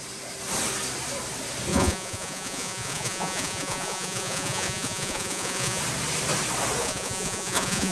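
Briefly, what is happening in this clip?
Steady background hiss and hum, with a few single knocks as a whole bluefin tuna and a filleting knife are handled on a cutting board.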